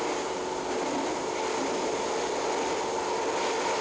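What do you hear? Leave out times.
SMRT C151A metro train running, heard from inside the carriage: a steady rolling noise of wheels on rail with a few constant tones over it.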